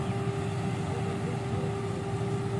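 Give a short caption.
Fiatagri 3650 combine harvester running steadily while cutting and threshing rice: an even engine and machinery drone with a constant whine held at one pitch.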